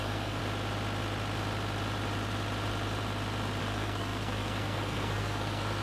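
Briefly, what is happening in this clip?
Engine of a Vermeer LM42 trencher running steadily while its backhoe attachment is operated, with a low, even hum.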